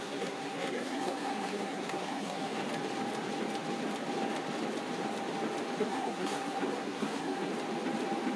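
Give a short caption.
Banknote printing press machinery running with a quick, regular clatter and a steady whine.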